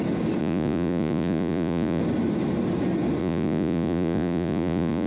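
Steady low drone of a Boeing 737-800's CFM56-7B jet engines and airflow, heard inside the passenger cabin as the aircraft climbs after takeoff.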